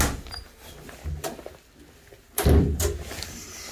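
Wooden closet doors being pushed and handled: two loud thuds about two and a half seconds apart, with a smaller knock between them.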